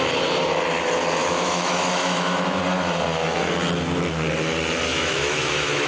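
Four speedway motorcycles racing, their 500 cc single-cylinder methanol engines at full throttle, several engine notes overlapping with pitch rising and falling as the bikes come past and slide through the bend.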